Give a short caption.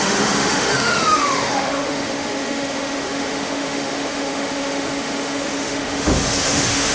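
Mazak lathe live-tooling milling holder, whose bearings are worn, spinning its endmill with a steady multi-tone whine.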